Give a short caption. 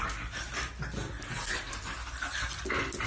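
Two French bulldogs play-wrestling, with dog breathing and scuffling over a tile floor and scattered sharp clicks.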